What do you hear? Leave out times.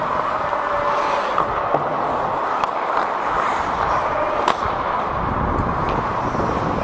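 Ice hockey play heard close up from a helmet-mounted microphone: a steady hiss of skates on the ice, with sharp clacks of sticks and puck now and then.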